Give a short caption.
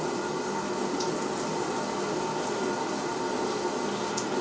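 Shower spray running steadily onto a soaked fake-fur coat.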